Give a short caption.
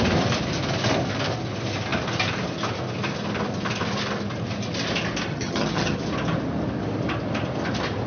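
Linddana TP760 PTO wood chipper running on a tractor.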